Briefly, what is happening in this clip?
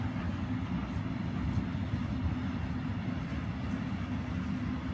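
Freight train running steadily, a constant low rumble with no clear change in pitch or strength.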